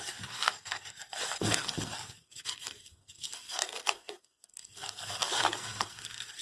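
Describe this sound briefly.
Clear plastic wrapping crinkling and rustling as it is torn and pulled off blue-painted steel machine parts.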